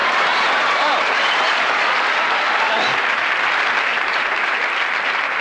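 A large theatre audience applauding, a dense steady clatter of many hands that eases slightly near the end.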